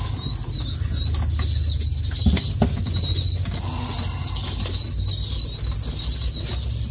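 Young domestic pigeons (squabs) flapping their wings on a wooden loft ledge, over continuous high-pitched chirping that repeats about twice a second. A low steady hum runs underneath, with a knock about two and a half seconds in.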